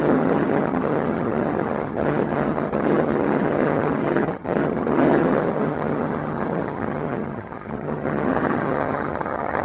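Wind rushing over the microphone of a camera carried by a skier going downhill, mixed with the hiss of skis on packed snow. The noise surges and eases throughout, with a brief drop-out a little under four and a half seconds in.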